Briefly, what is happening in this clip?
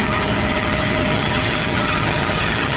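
Sri Lanka Railways Class M9 (Alstom AD32C) diesel-electric locomotive hauling a passenger train past.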